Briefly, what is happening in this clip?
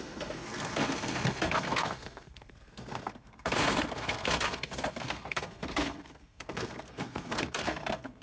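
Loose rocks and gravel crunching and clattering under a scale RC rock crawler's tyres as it climbs a rocky slope and tips over, in irregular bursts with sharp clicks of small stones.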